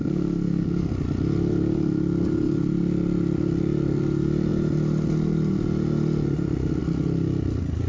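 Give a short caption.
Kawasaki KLX dirt bike's single-cylinder four-stroke engine running under way, heard close up from the bike, revs rising and falling with the throttle over rough ground.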